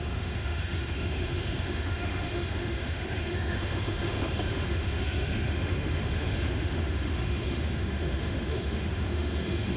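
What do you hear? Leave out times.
Freight locomotive horn on a Norfolk Southern train sounds a series of blasts: two long, two short.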